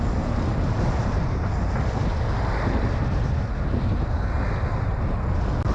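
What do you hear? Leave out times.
A car being driven at steady speed: constant low rumble of engine and tyres on the road, with some wind noise.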